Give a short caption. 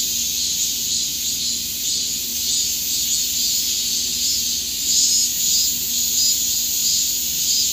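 Cicadas calling in a dense summer chorus: a steady, high-pitched, rapidly pulsing buzz.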